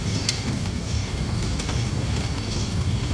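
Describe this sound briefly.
Wood fire burning inside a steel oil-drum fire barrel: a steady low rumble with scattered crackles and pops. A repeated high chirping goes on in the background.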